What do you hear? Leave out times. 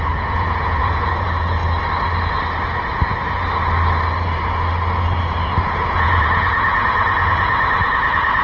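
Airflow buffeting the microphone of a harness-mounted camera during a paraglider flight: a steady low rumble of wind noise with a faint steady higher hum over it.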